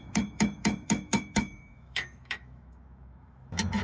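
A hammer taps a steel pipe nipple extractor into a broken pipe stub on a surface cleaner's spray bar, driving it in so it will bite and grip. There is a quick run of about eight metal-on-metal strikes, roughly four a second, each with a short ring, then two lighter taps.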